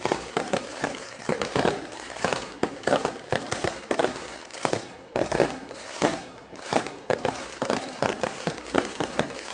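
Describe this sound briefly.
Aerial fireworks bursting overhead with dense, rapid crackling pops from glittering crackle stars.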